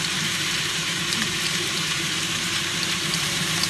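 Zucchini and green pepper slices sizzling in a frying pan, a steady hiss with faint scattered pops, over a steady low hum.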